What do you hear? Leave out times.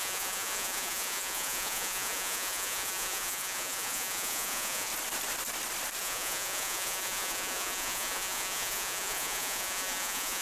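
Steady rain falling, an even hiss of drops that hardly changes.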